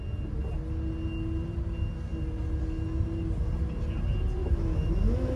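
Tractor engine running, heard from inside the cab, its pitch rising about four and a half seconds in as the engine revs up. A faint high beep repeats on and off throughout.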